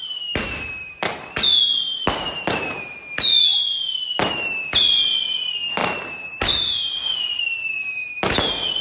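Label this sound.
firework cake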